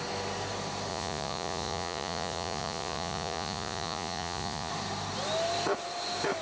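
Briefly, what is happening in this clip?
Dust extractor running steadily, drawing through the hose of a sanding pad worked over primer on a car door.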